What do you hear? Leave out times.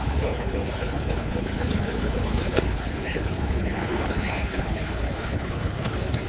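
Roadside street ambience.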